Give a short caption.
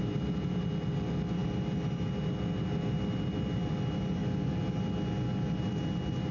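Cabin noise of an Embraer E170 climbing after takeoff: a steady low rush of air and the drone of its two GE CF34 turbofans.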